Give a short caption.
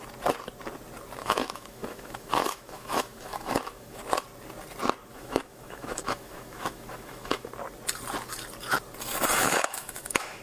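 Freezer frost being bitten and chewed.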